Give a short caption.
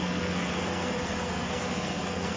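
Perkins 2200-series six-cylinder diesel generator set running steadily after a general overhaul, with a loud, even engine drone and hum.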